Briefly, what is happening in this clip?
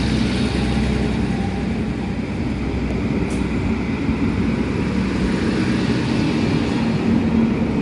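NSW TrainLink Xplorer diesel multiple unit pulling out past the platform.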